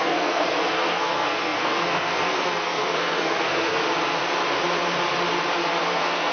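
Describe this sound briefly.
Four brushless motors and propellers of a homemade Arduino AeroQuad quadcopter running loud and steady, a whine with a stack of propeller tones.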